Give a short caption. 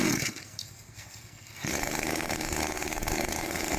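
Shindaiwa 231 brush cutter's 23 cc two-stroke engine running.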